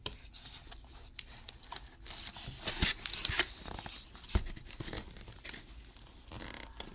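Cardboard shipping box being opened by hand: tearing and scraping of cardboard with rustling of the flaps, broken by sharp knocks as the box is handled, the loudest about two and a half and four seconds in.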